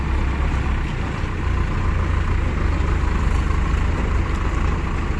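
Diesel engines of a backhoe loader and a farm tractor running steadily, a continuous low rumble.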